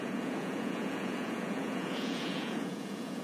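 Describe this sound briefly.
Steady loud jet aircraft engine noise on an airport apron.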